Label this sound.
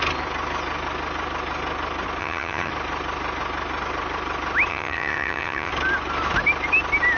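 tractor engine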